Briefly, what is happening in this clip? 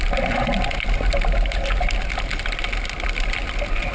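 Muffled underwater sound heard through a GoPro's waterproof housing: water sloshing and gurgling, with scattered faint clicks and crackles throughout.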